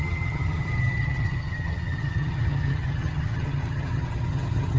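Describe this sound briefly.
British Rail Class 14 diesel-hydraulic locomotive, its Paxman Ventura V6 diesel engine running as it approaches hauling a coach and growing louder as it comes near.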